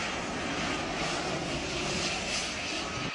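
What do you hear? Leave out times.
Boeing 747 air tanker's jet engines making a low pass.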